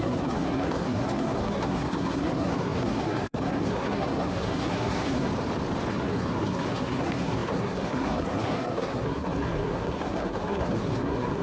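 Steady rain, an even hiss with faint scattered drop ticks. The sound cuts out for an instant about three and a half seconds in, then carries on as before.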